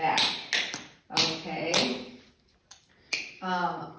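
Tap shoes' metal taps striking a hard floor in a few sharp, unevenly spaced strikes as a tap dancer demonstrates slaps and slap backs.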